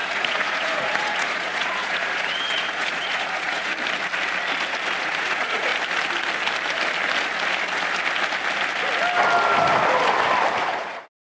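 A large audience applauding loudly at the end of a speech, with a few voices cheering among the claps. The applause cuts off suddenly about ten and a half seconds in.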